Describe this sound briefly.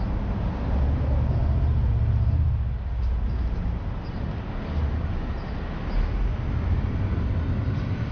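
City street traffic.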